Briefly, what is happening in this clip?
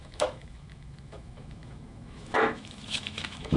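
Handling noises from pliers, a small plastic mixing cup and a wooden stir stick while plugs are set into a surfboard blank with epoxy: scattered taps, scrapes and rustles.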